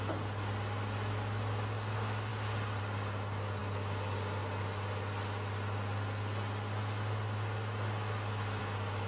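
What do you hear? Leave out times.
Peterson 6700B horizontal grinder running steadily while feeding and grinding mulch-like woody material.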